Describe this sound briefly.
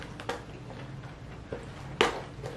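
Cooked king crab shell cracking and clicking as the legs are broken apart and the meat pulled out by hand.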